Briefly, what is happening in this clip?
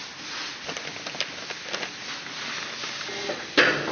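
Factory roll-coating machine running.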